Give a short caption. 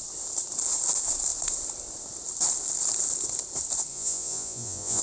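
Footsteps crunching through dry leaf litter and twigs, irregular crackles and snaps, over a steady high drone of insects.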